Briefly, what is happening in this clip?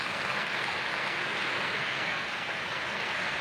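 Moonfish shallow-frying in oil in a metal wok: a loud, steady sizzle with a few brief clicks.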